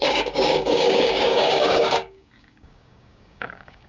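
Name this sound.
metal scraping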